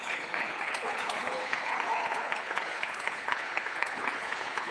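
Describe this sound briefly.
Table tennis ball being struck by rubber bats and bouncing on the table in rallies, a run of short sharp clicks, over a hall's background of voices.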